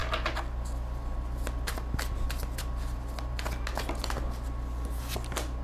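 Tarot cards being handled and shuffled by hand: irregular soft flicks and taps of card stock. A steady low hum runs underneath.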